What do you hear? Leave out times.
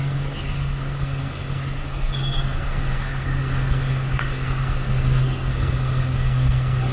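Rural outdoor ambience.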